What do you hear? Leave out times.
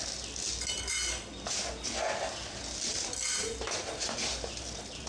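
Clinks and clatter of metal cookware, with dry coriander seeds poured rattling into an empty metal frying pan.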